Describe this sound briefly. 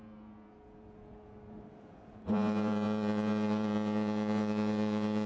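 Cruise ship Mein Schiff 5's horn sounding two long blasts on departure from the quay.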